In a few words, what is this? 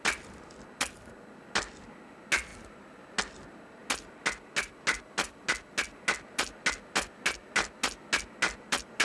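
bricks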